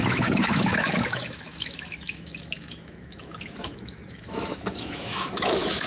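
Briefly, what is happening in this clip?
Kitchen tap running in a steady stream into a stainless steel bowl of whole tilapia, water splashing over the fish.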